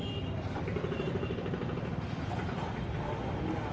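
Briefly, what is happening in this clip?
Steel spatula scraping and chopping on a flat iron griddle as a long chila is cut into pieces.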